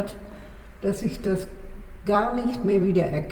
Amtshaus Pelkum, Hamm, Germany - Ilsemarie von Scheven talks local history in situ
Wir besuchen das Amtshaus Pelkum mit der ehemaligen Stadtarchivarin Ilsemarie von Scheven. Die 93-jährige führt uns entlang ihrer Erinnerungen durch das Gebäude. Treppenhaus und Flure wecken Erinnerungen; die meisten Räume weniger; Eine Reise entlang Frau von Schevens Erinnerungen in eine Zeit, als hier im Haus das Archiv der neuen kreisfreien Stadt Hamm untergebracht war bzw. unter den achtsamen Händen von zwei, Zitat von Scheven, „50-jährigen Seiteneinsteigerinnen ohne Fachausbildung“ wieder entstand; buchstäblich wie ein Phoenix aus der Asche. Ein „Ersatzarchive für die Stadt aufzubauen“ lautete der Auftrag der Frauen. Das Archiv der Stadt war in den Bomben des Zweiten Weltkriegs mit dem Stadthaus verbrannt; als einziges in Westfalen, wie Frau von Scheven betont.
Wo die Erinnerung uns verlässt, erkunden wir, was im Gebäude jetzt so alles zu finden ist. Der Bürgeramtsleiter selbst, Herr Filthaut gewährt uns Zutritt und begleitet uns.